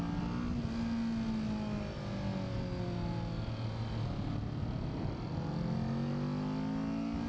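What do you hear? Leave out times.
2017 Kawasaki Ninja 650's parallel-twin engine on its stock exhaust, pulling away and accelerating through the gears: its pitch climbs and drops back several times as it shifts up, over a steady low wind rumble.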